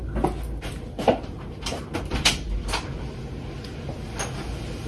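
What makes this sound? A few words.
makeup handling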